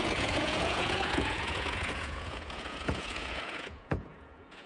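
Ski jumper's skis hissing down the wooden inrun track, a faint tone rising in pitch as they speed up. The hiss cuts off abruptly at the takeoff, with a sharp knock just before and a louder one just after.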